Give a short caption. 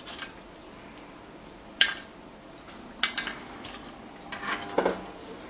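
Metal clinks and taps from a gas-mask filter canister with a threaded metal neck being handled, a scattered series of sharp clicks.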